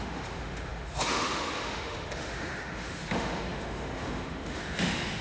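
Badminton rackets striking a shuttlecock during a doubles rally: three sharp hits about two seconds apart, the loudest about a second in, each with a short echo in the hall.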